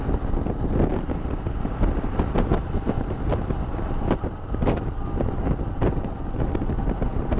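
Wind buffeting a helmet-mounted mic while riding a Royal Enfield Himalayan, with the motorcycle's single-cylinder engine running underneath in traffic. A horn beeps once, briefly, near the end.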